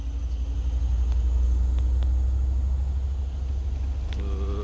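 Bus engine and road noise heard inside the cabin: a steady deep rumble that grows a little louder about a second in.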